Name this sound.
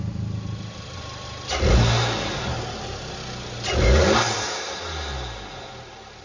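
car engine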